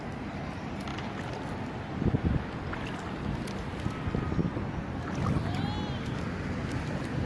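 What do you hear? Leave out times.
Wind rumbling on the microphone over shallow seawater. Barefoot steps wading through it make a few short splashes and knocks.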